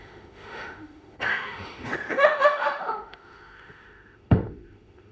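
A woman giggling in short bursts for about two seconds, muffled behind her hand, then a single sharp thump about four and a half seconds in.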